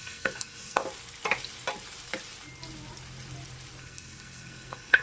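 Garlic cloves and red onion frying in olive oil with a steady sizzle, a wooden spatula knocking and scraping against the pan as they are stirred. The knocks come about twice a second at first, ease off for a couple of seconds, then two sharp knocks sound near the end.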